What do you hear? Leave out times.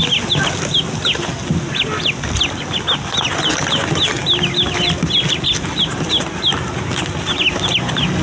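A flock of ducklings peeping constantly, many short, falling high peeps overlapping one another.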